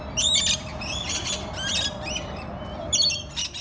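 Rainbow lorikeets squawking: a run of shrill, harsh calls, the loudest near the start and about three seconds in.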